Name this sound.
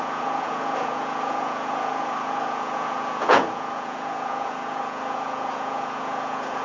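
car engine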